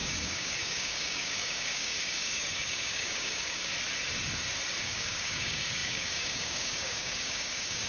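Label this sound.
steam locomotive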